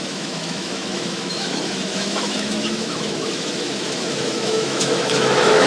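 A motor vehicle's engine running steadily in the background, growing louder toward the end as it comes close.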